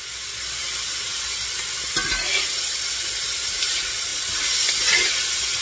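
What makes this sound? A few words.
frying food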